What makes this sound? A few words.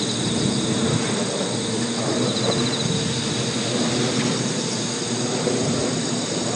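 insect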